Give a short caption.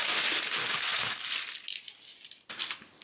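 Packaging being handled and unpacked by hand.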